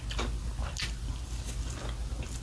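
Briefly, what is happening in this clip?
Close-miked chewing of fried bean curd sushi and instant ramen noodles: many small wet clicks and smacks of the mouth.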